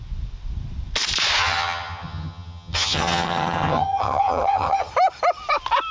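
Two sharp rifle shots from a ZPAP AK-pattern rifle firing M855 5.56 ball, about a second in and about two seconds later; the second sets off the Tannerite, and a heavy blast rolls on and fades after it. Then a man yells and whoops in rapid repeated cries, and just before the end another loud blast cuts in abruptly.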